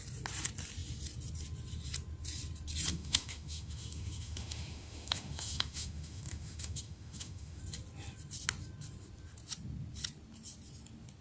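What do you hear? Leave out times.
A sheet of origami paper being handled and folded by hand: repeated crisp rustles and creasing clicks, over a low steady hum.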